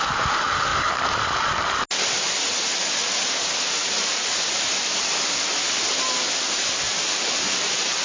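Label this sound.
waterfall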